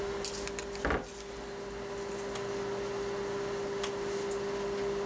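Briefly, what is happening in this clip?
Microwave oven running with a steady hum, its contents heating.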